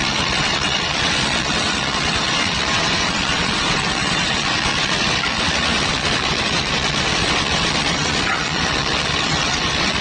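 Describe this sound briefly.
Large sawmill band saw running steadily while Sonokeling rosewood boards are fed through and ripped, a dense, constant machine noise with a low hum underneath.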